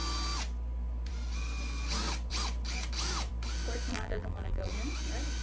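Cordless drill driving a three-quarter-inch self-tapping screw through a steel lazy Susan bearing plate into wood, in three stop-start runs of the motor whine. The first run is short, the second longer with rapid rattling clicks, and the third comes near the end. The screw is binding on the steel plate and is hard to drive home.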